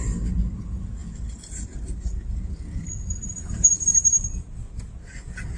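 Low, steady rumble of a car's engine and running noise heard from inside the cabin, with a high, thin metallic ringing about three to four and a half seconds in, loudest near the end of it.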